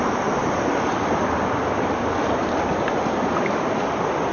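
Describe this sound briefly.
Steady rush of a shallow, stony river flowing past, with no distinct events.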